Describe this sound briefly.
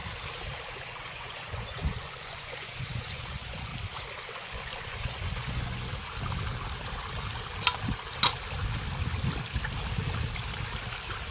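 Muddy rainwater runoff flowing and splashing along a field channel and past a gate, with gusty low buffeting on the microphone.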